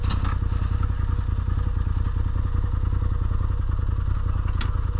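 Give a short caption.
Turbo Polaris RZR side-by-side being driven off-road, its engine running steadily with a low rumble and a few sharp rattles from the vehicle.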